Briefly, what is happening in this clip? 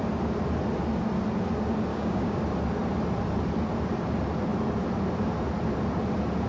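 Airbus A220 cockpit noise on final approach: a steady rush of airflow and engine noise.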